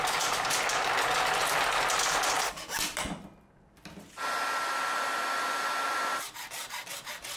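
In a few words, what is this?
spray can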